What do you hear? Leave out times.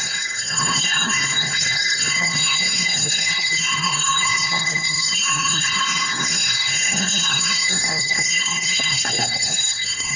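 Brass temple hand bell (ghanta) rung continuously with rapid clapper strikes, its ringing held steady throughout, as during an arati lamp offering.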